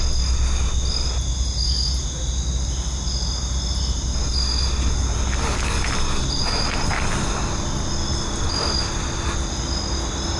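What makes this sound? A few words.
crickets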